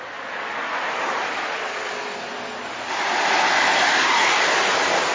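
Road traffic with a bus passing close: engine and tyre noise, louder from about halfway through.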